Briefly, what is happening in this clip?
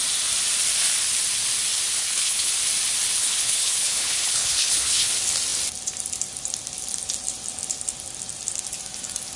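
Slices of pork belly frying on a hot grill pan with a steady sizzle.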